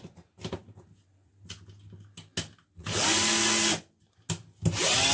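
Bosch GSB 120-LI 12 V cordless drill-driver backing a long wood screw out on low speed: light clicks and knocks, then two short runs of the motor about a second each, the second spinning up with a rising whine.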